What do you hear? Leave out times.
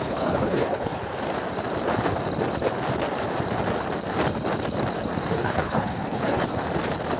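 Motorcycle cruising at a steady speed: a continuous rush of wind over the microphone mixed with road and engine noise.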